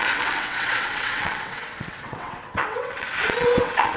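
A child's bicycle with training wheels rolling across a tiled floor: a steady rolling noise with creaking, and a few sharp clicks near the end.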